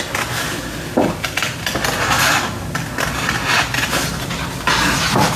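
Small scissors snipping through cardstock, a scattering of faint short snips with soft paper handling as the sheet is turned.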